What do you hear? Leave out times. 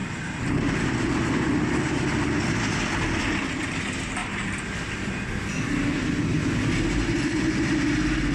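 Concrete block-making machine running.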